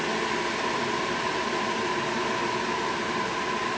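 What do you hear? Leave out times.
Large circular saw on a log mill line, its blade trimming a squared log as it rides a powered roller conveyor.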